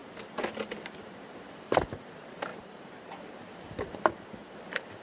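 Scattered cracks and knocks of bark being pried and knocked off a log by hand, the loudest about two seconds in.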